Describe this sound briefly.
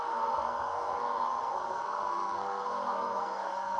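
Electric surface conditioning tool (SCT) running at a steady high whine as its abrasive drum sands paint off car body panels.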